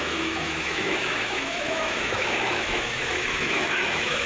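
Tap water running steadily into a washbasin as someone washes at it.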